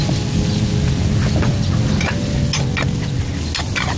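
A metal spatula stirring eggs in a wok, with several sharp clicks and knocks of the spatula against the pan in the second half.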